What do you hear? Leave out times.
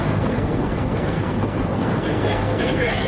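A sightseeing boat's engine running under way with a steady low drone and a constant hum, over rushing water noise.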